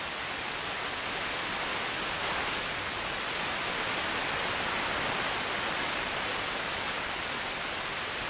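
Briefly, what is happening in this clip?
In-cabin noise of a Volkswagen Beetle racing on gravel: engine, tyres and stones on the body blend into a steady rushing roar, swelling slightly now and then, with no distinct engine note.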